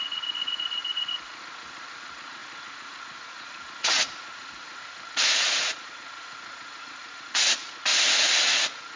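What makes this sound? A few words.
air suspension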